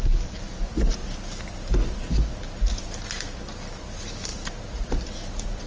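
Trading cards and foil card packs handled on a tabletop: a few soft knocks in the first three seconds, then faint light clicks.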